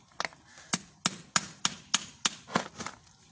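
Hammer blows on a knife set into the top of a catfish's skull, cutting open the brain case to reach the pituitary gland: about ten sharp strikes, coming in a steady run of roughly three a second through the middle.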